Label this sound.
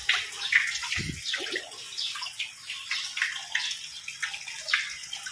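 fish splashing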